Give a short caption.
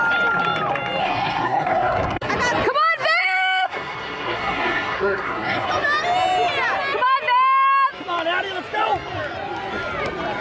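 Grandstand crowd cheering and shouting during a race, many voices at once.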